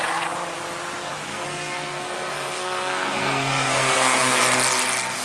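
Carbureted classic race car engine running hard on track, its note easing through a corner and then rising and growing louder from about three seconds in as the car accelerates.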